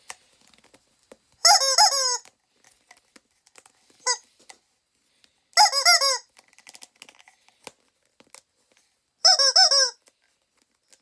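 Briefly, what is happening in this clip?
Rubber chicken squeeze toy squealing.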